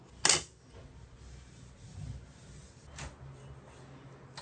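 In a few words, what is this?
scraper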